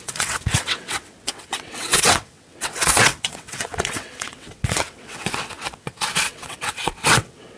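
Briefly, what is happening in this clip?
XC75 carbon-steel neck knife cutting and chopping through a stiff yellow sheet: an irregular run of sharp cracks, scrapes and tearing sounds as the blade bites and the sheet breaks.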